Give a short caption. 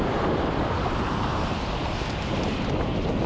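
Wind buffeting the microphone over a steady hum of road traffic.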